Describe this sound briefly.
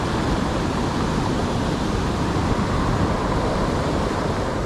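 Ocean surf breaking and washing up a cobble beach, a steady rush with wind on the microphone.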